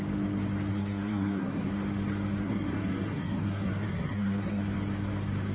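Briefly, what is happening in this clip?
Washing machine running steadily with a constant motor hum.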